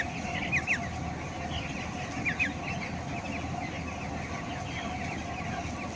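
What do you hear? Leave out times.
A large flock of broiler chickens calling.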